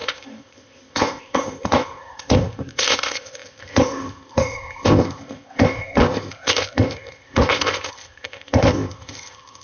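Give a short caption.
Two cleavers chopping the pointed tips off sea snail shells on a wooden chopping board.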